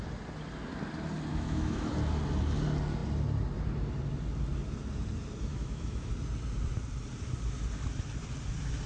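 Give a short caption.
Floodwater rushing and splashing as it pours through a cleared road culvert drain.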